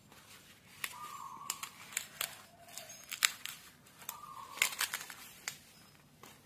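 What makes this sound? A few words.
banana leaf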